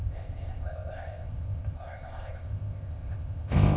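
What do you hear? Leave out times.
Heavy construction machinery's diesel engine running with a steady low rumble.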